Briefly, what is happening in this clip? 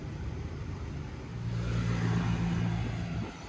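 City street traffic of cars and scooters heard from a moving bicycle, with wind rushing over the microphone.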